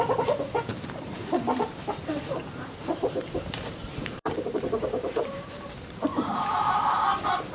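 Chickens clucking in short bursts, then a longer drawn-out call that breaks into quick repeated notes near the end.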